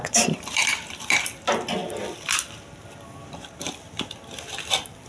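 Chopped wet hincha greens being handled and set by hand into a metal bowl: soft leafy rustles with a string of sharp clicks and taps against the bowl, busiest in the first three seconds and fainter after.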